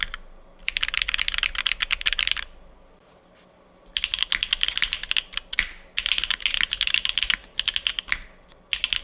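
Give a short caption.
Typemaster 180 mechanical keyboard with a POM plate, lubed and filmed Alpaca V2 linear switches and Durock V2 stabilizers, being typed on in runs of rapid keystrokes.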